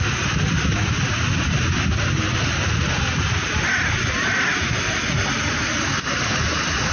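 Steady rush of fountain water with a low, uneven rumble of wind on the microphone; a bird gives two short calls about three and a half seconds in.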